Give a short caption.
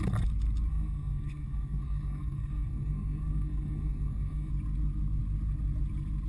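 Boat engine running steadily, a low even hum heard through a boat-mounted camera.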